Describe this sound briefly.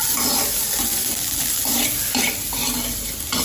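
Steel spoon scraping and stirring chopped onion around a dry non-stick kadai, over a light sizzle as the salted onion roasts without oil.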